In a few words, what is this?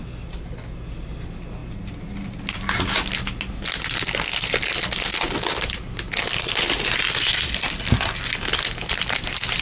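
card pack wrapper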